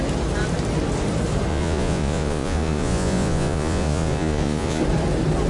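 Busy airport departures hall ambience: a steady low rumble with faint, scattered voices of the crowd, and a brief click about four and a half seconds in.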